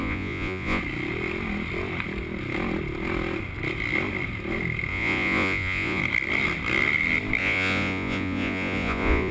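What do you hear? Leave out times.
Racing quad (ATV) engine heard from the rider's own machine, revving up and down as it accelerates and backs off along a rough dirt trail.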